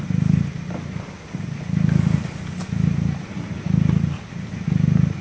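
Mother cat purring softly while nursing her week-old kittens, a low rumble that swells and fades about once a second with her breathing.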